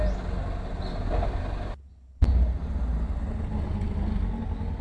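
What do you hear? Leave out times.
A bus driving close past with a low engine rumble.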